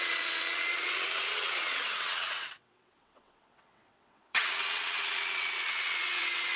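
Restored Black & Decker DNJ 62 corded electric drill boring into a wooden block, run twice for about three seconds each with a short pause between. Its motor whine dips a little under the load of the cut.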